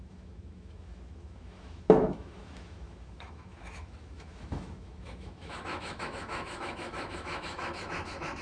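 Ice auger blade being sharpened on a whetstone: rapid, even back-and-forth strokes of steel rubbing on stone, starting about five and a half seconds in. Before that, a single sharp knock on the wooden bench a little over one and a half seconds in.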